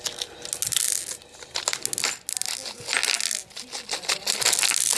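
Small clear plastic parts bag crinkling in the hands, and small fingerboard parts (wheels, trucks, a little tool) clicking and clattering as they spill onto the tabletop. The sound comes in repeated short bursts of sharp clicks.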